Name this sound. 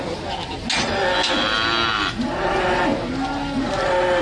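cattle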